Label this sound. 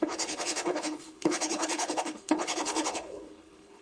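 scratch-off ticket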